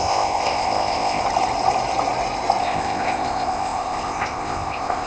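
Steady rain, an even hiss of falling water that eases a little toward the end.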